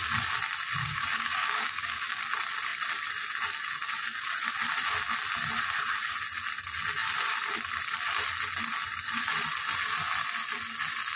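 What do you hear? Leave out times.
Whole eggplant roasting on a wire mesh rack over an open gas burner flame.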